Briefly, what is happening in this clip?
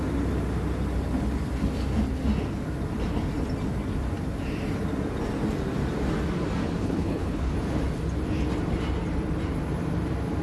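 Hydraulic excavator's diesel engine working under load, a steady low drone that swells and eases as the machine digs and swings, heard from the operator's cab. A few brief knocks come through now and then.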